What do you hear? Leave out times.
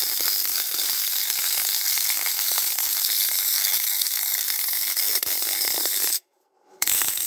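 MIG welding arc laying welds on a replacement Land Rover Series 2a front spring hanger. It runs as several separate welds, each a steady hiss, with short pauses between them.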